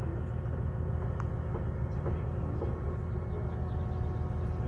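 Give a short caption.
Engine of a passing river cabin boat, a steady low drone with a constant hum.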